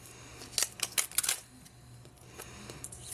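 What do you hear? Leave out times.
Tight plastic shrink wrap being picked at and peeled off a plastic capsule ball by hand: scattered sharp clicks and crinkling.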